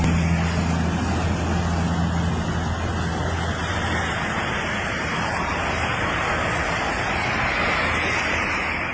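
Steady rushing road-traffic noise picked up on a phone microphone, with a low engine hum that is strongest in the first half and fades about halfway through.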